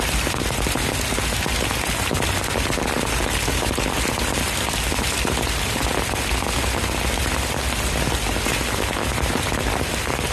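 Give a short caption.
Steady rain falling: an even hiss dotted with many sharp, close drop hits.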